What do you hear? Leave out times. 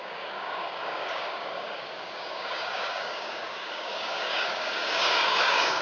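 Jet airliners passing low overhead on landing approach. A narrowbody twinjet's engines sound loudly.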